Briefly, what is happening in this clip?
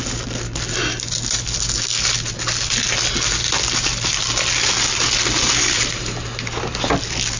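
Thin plastic crinkling and rustling as trading cards are slipped into clear sleeves and holders, with a few light clicks.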